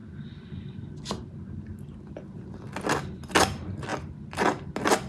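Short crunching sounds from a toasted bagel, close to the microphone: one about a second in, then about six in quick succession from about three seconds in.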